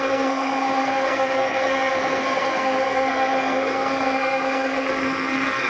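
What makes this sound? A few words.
blender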